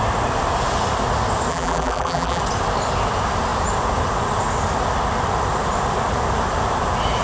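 Steady outdoor background noise, an even rumble and hiss, with a few faint, brief high bird chirps scattered through it.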